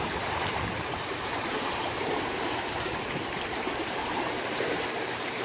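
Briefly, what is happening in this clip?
Fast tailwater current of a river rushing steadily past rocks, running high because the dam upstream is releasing water to generate power.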